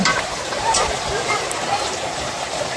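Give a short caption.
Metal ladle scraping and clinking against a metal cooking pot as stew is dished out.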